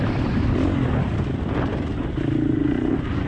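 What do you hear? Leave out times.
Enduro dirt bike engine ridden hard off-road, revs rising and falling continuously as the rider works the throttle and gears over rough ground.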